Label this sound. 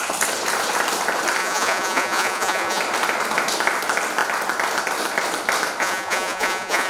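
applause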